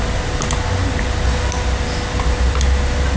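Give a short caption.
Computer keyboard keystrokes and mouse clicks: scattered sharp clicks, some in quick pairs, over a low steady hum.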